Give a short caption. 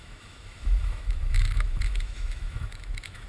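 Wind rumbling in gusts on a camera microphone moving downhill.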